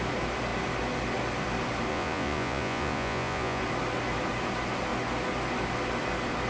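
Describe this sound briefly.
HP ProLiant ML350 G5 server running, a steady whir of cooling fans with several faint steady hum tones.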